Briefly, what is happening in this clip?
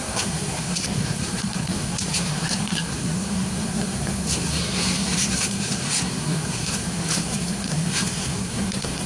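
Scattered light clicks and short scrapes of small plywood model parts being handled and a wooden toothpick being trimmed with a craft knife.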